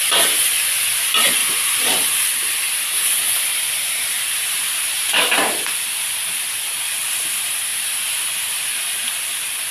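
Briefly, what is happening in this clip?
Stir-fry sizzling steadily in a metal wok, with a metal spatula scraping and knocking against the pan.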